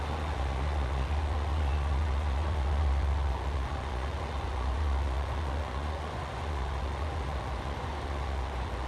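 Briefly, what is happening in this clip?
JR Shikoku 2000 series diesel railcar pulling into the platform and slowing to a stop, its diesel engines running over a steady low rumble.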